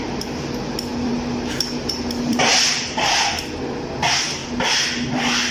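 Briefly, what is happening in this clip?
A hand tool is worked in quick strokes across wallpaper on a wall: a few light clicks.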